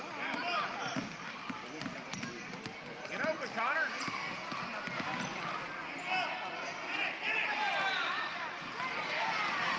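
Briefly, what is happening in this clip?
A basketball dribbling on a hardwood gym floor during a youth game, with running feet and shouting voices in a large, echoing hall.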